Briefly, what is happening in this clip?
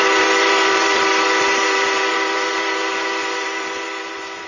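Electric locomotive horn held as one long, steady chord of several notes over the hiss of the train, slowly fading away.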